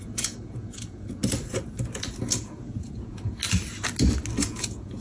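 Paper pattern sheets shuffled and tapped on a table with scattered small clicks, then clear tape pulled from a desk tape dispenser and torn off, with a sharp clack about four seconds in, the loudest sound.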